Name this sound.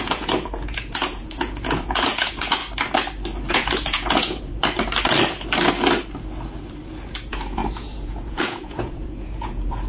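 plastic packaging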